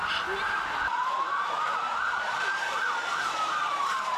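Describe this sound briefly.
Two emergency-vehicle sirens sounding at once.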